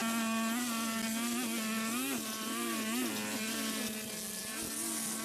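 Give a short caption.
Small petrol engine of a lawn mower or string trimmer running continuously, its pitch wavering.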